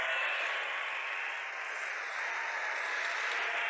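Large rally crowd applauding and cheering: a dense, steady din of clapping and voices that swells just before and holds, easing slightly toward the end.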